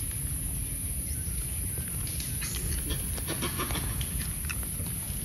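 Macaques shifting about on gravel: scattered light clicks and crunches of small stones, densest in the middle, over a steady low wind rumble on the microphone and a steady high hiss.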